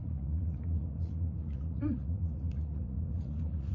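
A person chewing a mouthful of food close to the microphone, with small clicking mouth sounds and a brief 'mmm' of enjoyment about two seconds in, over a steady low hum.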